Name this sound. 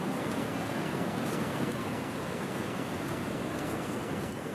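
ocean surf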